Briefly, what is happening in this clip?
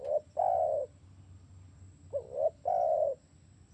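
Spotted dove (tekukur) cooing.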